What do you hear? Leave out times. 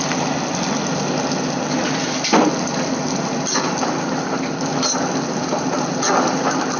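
Pav bread pieces deep-frying in hot oil in a kadhai: steady sizzling and bubbling, with a few light clinks of a metal slotted spoon against the pan.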